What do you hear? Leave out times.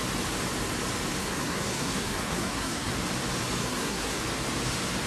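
A steady, even rushing hiss with a faint low hum underneath, unchanging throughout.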